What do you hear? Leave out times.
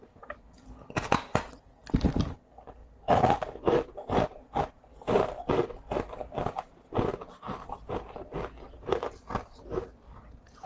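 Close-up eating of a crunchy sweet food: bite after bite of sharp, crisp crunches and chewing, in an irregular stream with short gaps.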